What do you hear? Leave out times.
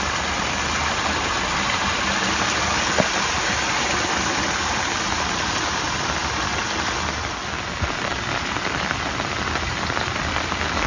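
Steady rain falling on wet pavement, a dense even hiss.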